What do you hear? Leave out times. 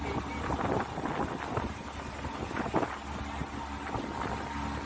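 Motor tour boat's engine running with a steady drone, with wind gusting on the microphone.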